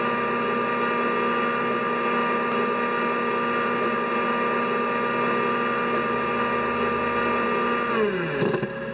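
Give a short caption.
Startup sequence of the ESU LokSound XL V4.1 sound decoder in an LGB model of the Rhaetian Railway Ge 6/6 I 'Krokodil' electric locomotive, played through the locomotive's speaker: pantograph, main switch, transformer spin-up and compressor.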